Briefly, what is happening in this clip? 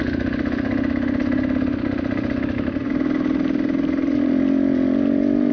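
A vehicle engine running steadily and loudly.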